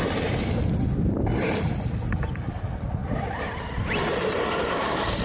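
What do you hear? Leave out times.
Wind buffeting the microphone, with a Traxxas Rustler 4x4 electric RC truck driving over loose gravel.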